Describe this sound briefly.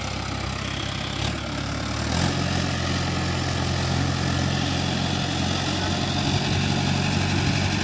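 Mahindra Arjun Novo tractor's diesel engine running as it works through deep mud.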